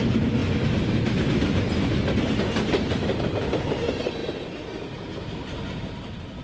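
Freight train's covered hopper cars rolling past, steel wheels clacking on the rails. The sound fades away as the last car goes by, about three and a half seconds in.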